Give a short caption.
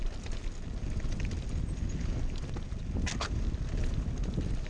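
Wind buffeting the microphone: a loud, steady low rumble.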